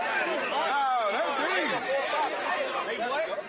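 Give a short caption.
Crowd of many people talking and calling out at once, a steady babble of overlapping voices with no single speaker standing out.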